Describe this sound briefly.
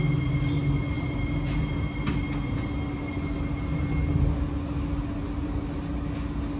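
Inside a C151C metro train car.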